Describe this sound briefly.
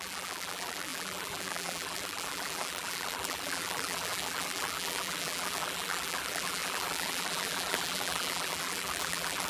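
Steady rain sound: an even hiss of rain falling on a surface, with a few faint drop ticks.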